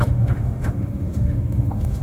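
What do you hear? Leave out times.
Water lapping and slapping against a small boat's hull as it moves, a stream of short irregular splashes over a steady low rumble.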